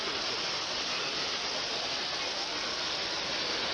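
Steady crowd noise in a large exhibition hall: many voices blurring into an even hubbub.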